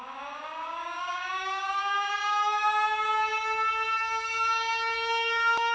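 A siren winding up: one pitched tone rising quickly from low and levelling off into a steady wail, growing louder as it rises. A single faint click near the end.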